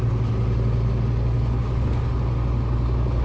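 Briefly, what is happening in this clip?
Scania OmniCity single-deck bus heard from inside the cabin while driving.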